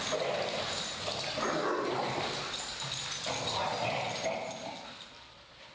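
Several dogs barking during rough play, in three bouts each about a second long, dying down near the end.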